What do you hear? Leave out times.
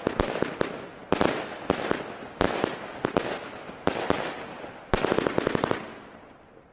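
Funke Raptor Princess 100-shot, 25 mm firework cake (battery) firing.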